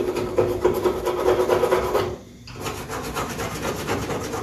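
A hand rubbing and scraping over the painted firewall of a Chevy Impala, with loose, poorly adhered paint flaking off the metal. The rubbing breaks off briefly about halfway, then goes on. A steady low hum sits under the first half.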